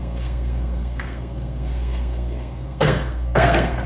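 Steady low hum under quiet kitchen handling, with a few faint clicks; about three seconds in, a brief rustling scrape as cinnamon sugar is spread by hand over a freshly fried buñuelo on a plate.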